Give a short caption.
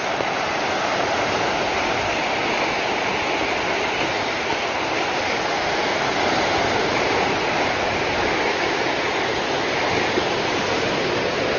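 Sea surf washing and breaking on a rocky shore: a steady rush of waves that swells a little now and then.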